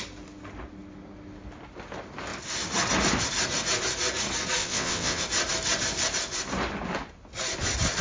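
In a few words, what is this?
welder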